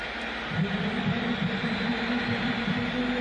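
Stadium crowd noise with vuvuzelas. About half a second in, a steady low horn drone comes in and holds, wavering slightly in pitch.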